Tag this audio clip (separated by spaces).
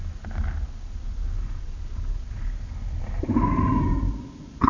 evil dripping echo creepy dark demon scary